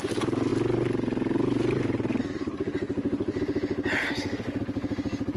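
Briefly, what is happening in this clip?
Yamaha TW200's single-cylinder four-stroke engine running under load.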